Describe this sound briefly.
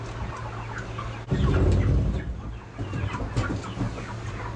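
Meat chickens clucking in plastic transport crates, many short calls scattered throughout over a steady low hum.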